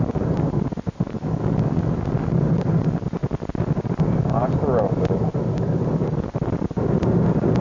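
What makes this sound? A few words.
car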